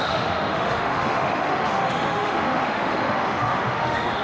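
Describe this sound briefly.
Indoor basketball game sounds: balls bouncing on a hardwood court over a steady din of crowd chatter, echoing in a large hall.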